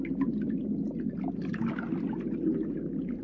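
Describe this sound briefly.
Underwater ambience: a steady, muffled low rumble of water with scattered small bubbling and crackling pops.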